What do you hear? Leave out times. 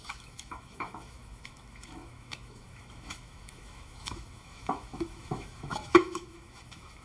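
Water dripping and splashing softly in a wash basin as feet are washed by hand: scattered small drips and splashes.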